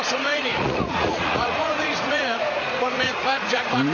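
A wrestler slammed down onto the ring mat, one heavy thud about a second in, under steady voices.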